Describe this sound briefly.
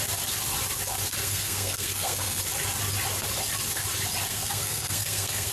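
Turkey breast sizzling on a grill over glowing hardwood charcoal: a steady hiss with small scattered crackles.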